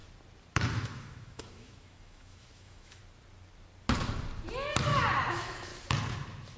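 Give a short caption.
A basketball banging on a hardwood gym floor as it is shot and bounces.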